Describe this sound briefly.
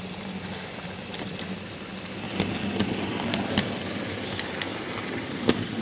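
ScaleTrains ES44AC model locomotive running slowly on model railroad track: a steady low hum from its motor and drive under a rattly, sizzling wheel-and-rail noise, with scattered sharp clicks.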